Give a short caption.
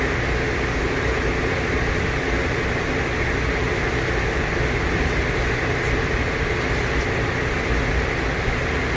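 Steady low rumble with an even hiss over it, unchanging throughout, like a running vehicle heard from inside or a machine hum.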